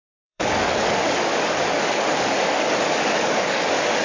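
Whitewater of a river rapid rushing in a steady, even wash of noise. It cuts in suddenly about half a second in, after dead silence.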